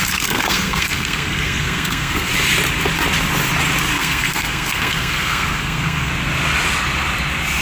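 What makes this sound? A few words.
plastic bag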